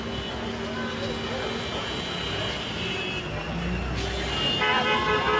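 Road traffic noise: a steady hum of cars on the street, with more low rumble about three and a half seconds in.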